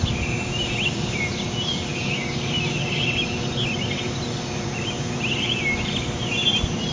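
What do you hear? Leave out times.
Many small birds chirping in a dense, unbroken chorus of short high calls, over a low steady hum.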